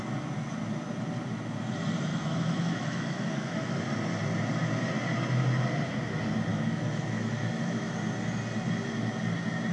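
Steady rumble of city street traffic at a busy crossing.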